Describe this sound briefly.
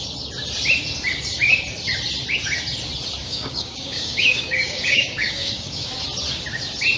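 Common bulbul singing.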